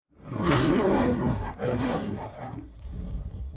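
The MGM logo's lion roar. A loud roar starts about half a second in, a second roar follows after a brief break near the two-second mark, and a lower growl trails off and cuts out near the end.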